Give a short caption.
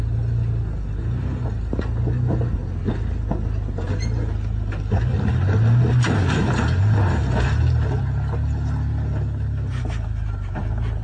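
Toyota pickup's engine running under load as it climbs a steep rocky slope, a low steady drone with scattered crunches and knocks of rock under the tyres.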